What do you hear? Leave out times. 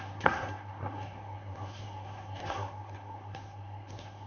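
A few light clicks and taps.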